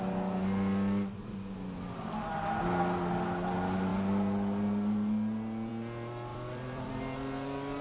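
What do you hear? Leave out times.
BMW E46 track car's engine heard from inside the stripped, caged cabin under hard acceleration.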